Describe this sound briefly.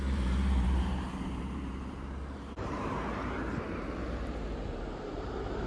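Road traffic.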